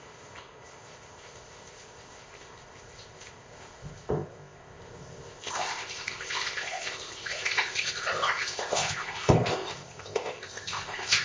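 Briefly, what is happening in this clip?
Bathroom sink tap running while cleanser is splashed and rinsed off the face by hand.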